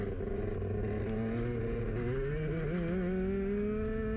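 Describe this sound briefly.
Onboard sound of a 200cc four-stroke single-cylinder racing kart engine running hard.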